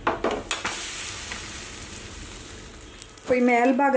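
A hot flat tawa sizzling: a sudden hiss starts about a second in and fades away over the next couple of seconds.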